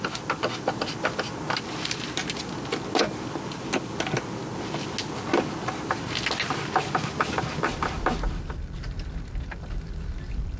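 Light clicks and taps of hands handling and closing the plastic cover of a Grundfos SQFlex IO 100 switch box, with one sharper click about three seconds in. A low rumble comes in near the end.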